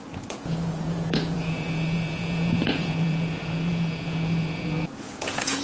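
Sharp clicks of call-button pagers being pressed, then a steady low buzz lasting about four seconds from the SINGCALL APE6900 waterproof bracelet receiver vibrating under water in a glass jar. The buzz is the receiver signalling that it has received the pager's call.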